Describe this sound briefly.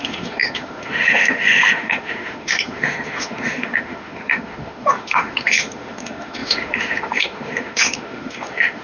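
Close-miked chewing of a soft donut: irregular wet mouth smacks and clicks, with a faint steady hum behind.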